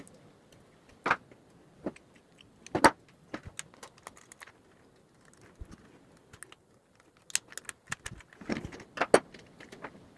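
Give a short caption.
Irregular small clicks, taps and metallic clinks from a small screwdriver working the brass terminal screws of electrical sockets, with wire being handled, as blue neutral wire is connected from socket to socket.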